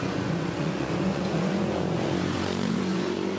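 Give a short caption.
Road traffic passing a street stall: a steady rumble of vehicles that swells and fades several times.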